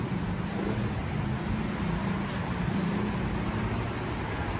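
Steady city street traffic: car and bus engines running with a low hum, and tyre noise on wet asphalt.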